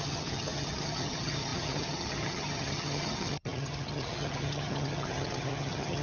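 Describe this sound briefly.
Water being poured into a pot of nihari gravy.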